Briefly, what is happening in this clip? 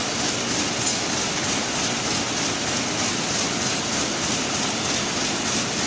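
Warp knitting machine running at speed, knitting plastic balcony netting: a steady, very fast, even mechanical clatter with a hiss.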